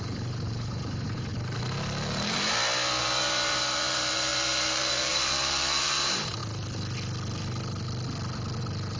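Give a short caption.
Drag-race motorcycle engine idling.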